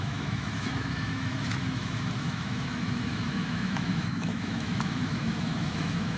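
Steady low rumble, with a few faint ticks over it.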